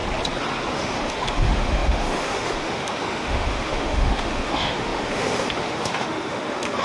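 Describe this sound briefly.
A shallow rocky stream running steadily, with a few faint clicks over it.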